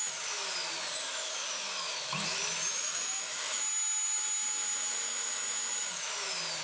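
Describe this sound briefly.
Lumberjack SCMS210SB 8-inch sliding compound mitre saw with its 1500 W motor, making repeated shallow depth-stopped cuts in timber for a half lap joint.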